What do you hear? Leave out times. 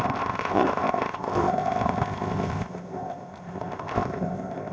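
ATV engine running under way, its pitch wavering with the throttle.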